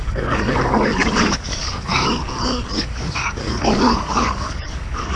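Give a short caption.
Two pugs growling in repeated bouts while tugging at a rope toy between them.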